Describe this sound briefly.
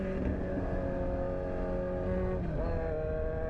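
Motorcycle engine idling steadily with two brief throttle blips.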